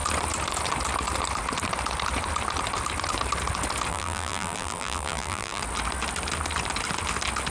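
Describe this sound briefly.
Hoofbeats of gaited horses moving at a fast singlefoot (rack), a rapid, even four-beat clip-clop that swells as riders pass close. A thin, steady high whine runs under it for most of the time.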